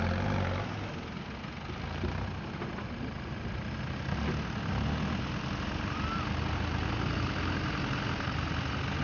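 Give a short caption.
Tractor engines idling and running at low speed, their low beat shifting in pitch several times.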